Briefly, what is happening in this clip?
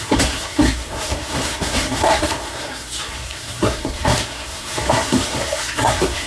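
Dishes and cutlery being washed by hand in a kitchen sink: irregular clinks and knocks of crockery and metal throughout.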